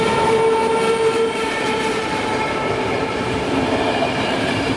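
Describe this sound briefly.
A locomotive-hauled passenger train passes over a level crossing.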